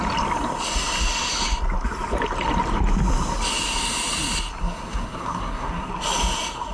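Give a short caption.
Scuba regulator breathing heard underwater.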